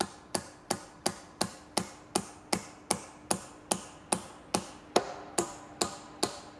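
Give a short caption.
Hammering on a log post-and-beam frame: one lone blow.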